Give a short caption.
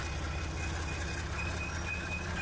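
Freight train passing close by: the CSX GE diesel locomotive's engine drone as it goes past.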